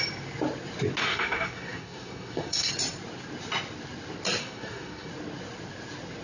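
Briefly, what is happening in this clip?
A spoon clinking and knocking against bowls while fruit salad is mixed and served, in irregular light clinks.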